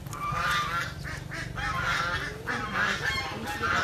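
A bird honking about five times at an even pace, over a steady low hum.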